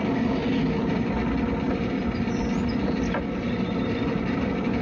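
Electric motor of a workshop machine running steadily, with a single sharp click a little past three seconds in.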